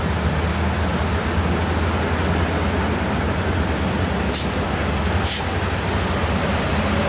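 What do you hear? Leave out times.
The passenger cars of Norfolk Southern's Office Car Special train rolling past, a steady rumble of steel wheels on the rails.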